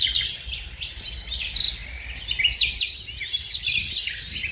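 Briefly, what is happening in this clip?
Several small birds chirping and singing, many short calls and trills overlapping.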